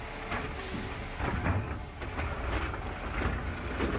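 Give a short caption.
McNeilus automated side-loader garbage truck's diesel engine running as it pulls along the curb between carts, with short air-brake hisses and knocks from the hydraulic arm and plastic carts.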